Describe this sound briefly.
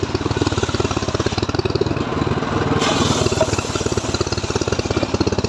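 Engine-driven homemade circular saw bench ripping a mahogany log into boards. The engine runs steadily, its note sagging and recovering under load, and the blade hisses through the wood in several long passes.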